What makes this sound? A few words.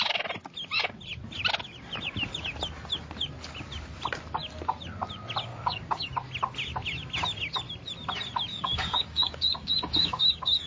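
hen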